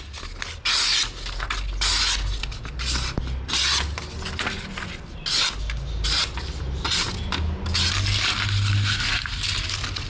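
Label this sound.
paper cutting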